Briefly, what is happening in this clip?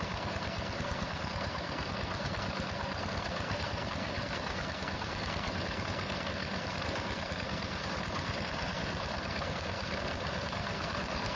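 Single-cylinder Yanmar diesel engine of a G1000 hand tractor running steadily with a rapid, even knocking beat. Steam or smoke is rising from the engine just after it was topped up with cooling water.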